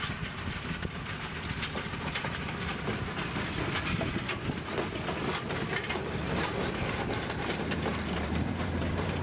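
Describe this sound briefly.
South Australian Railways T class 4-8-0 steam locomotive passing with its train of carriages, wheels clattering and knocking over the rail joints amid steam noise.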